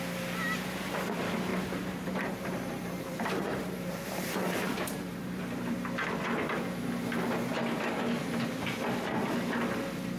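Diesel engine of a Caterpillar long-reach excavator running steadily, with repeated splashing and clanking as its bucket digs mud and water out of a canal.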